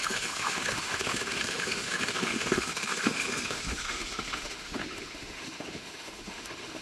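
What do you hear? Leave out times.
Running water: a spout pouring from a pipe in a stone wall and a small stream splashing over mossy rocks.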